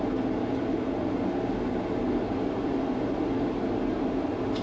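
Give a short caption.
A steady, loud, fan-like whooshing noise.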